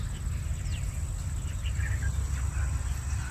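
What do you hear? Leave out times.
Jungle bush quail calls.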